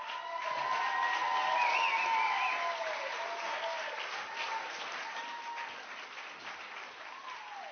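Audience applauding and cheering with shouts and whoops. The applause swells about half a second in and slowly fades toward the end.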